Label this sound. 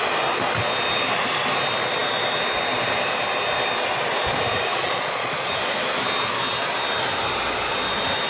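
vacuum cleaner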